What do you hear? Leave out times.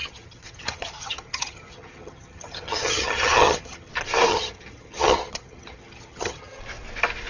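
A man eating cup ramen with chopsticks.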